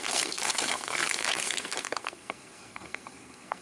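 Small clear plastic bag crinkling as it is squeezed and turned in the hands, the plastic miniature parts inside shifting, for about two seconds; then it settles to a few light clicks.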